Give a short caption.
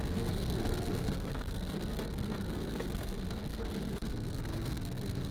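Mountain bike rolling fast over a dirt trail: a steady low rush of wind buffeting a bike-mounted camera's microphone, mixed with tyre rumble and small rattles from the bike.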